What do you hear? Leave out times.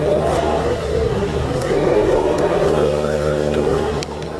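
An engine running steadily, a constant hum with a few faint clicks.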